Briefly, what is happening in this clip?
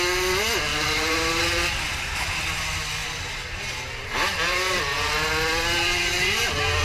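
A small 80 cc racing motorcycle engine running hard at full throttle.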